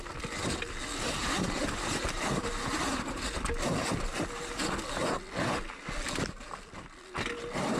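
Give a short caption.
Sur Ron electric dirt bike ridden down a rocky, rough trail: a continuous clatter of knocks and rattles from the bike and its tyres on stone and gravel.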